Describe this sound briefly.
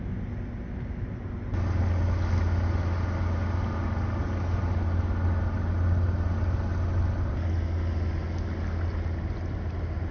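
Small waves washing and lapping on a sandy shore, over a deep steady rumble. The sound changes abruptly several times as the recording cuts between spots along the water.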